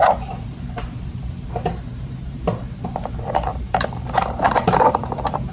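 Plastic clicks and knocks of a snap-on wheel cover being pressed and worked onto a Tesla CyberQuad for Kids wheel hub by hand: a sharp click near the start, scattered ticks, then a cluster of clicks about three and a half to four and a half seconds in.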